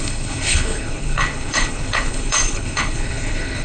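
Rolling pin rolling out samosa dough, giving about half a dozen sharp, light clicks from about a second in.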